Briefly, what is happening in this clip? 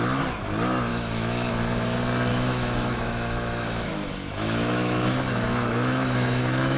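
Off-road motorcycle engine running and revving up and down through the gears on a gravel track.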